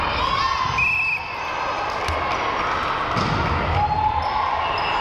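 Indoor volleyball rally with sneakers squeaking on the hardwood court, the ball being hit, and players calling out. It all echoes in the large gym.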